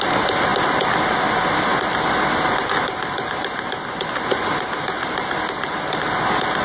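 A run of sharp, irregular computer clicks, sometimes several a second, as the forecast map frames on a laptop are stepped forward, over a faint steady hiss.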